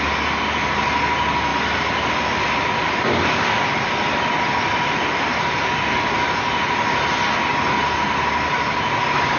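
Stainless-steel batch fryer machinery running, a steady mechanical noise with a constant high whine, and a single knock about three seconds in.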